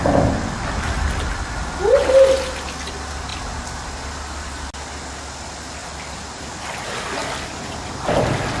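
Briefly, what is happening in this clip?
Water splashing and sloshing as hands feel around in a shallow stream bed for river clams, over the running stream, with irregular sharper splashes.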